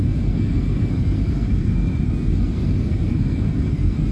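Steady low rumble of engine and airflow noise heard from inside an Airbus A320's cabin as it descends to land, with a faint steady high whine over it.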